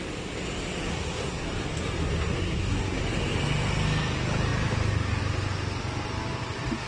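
A motor vehicle passing, its low engine rumble swelling through the middle and easing off toward the end, over steady outdoor background noise.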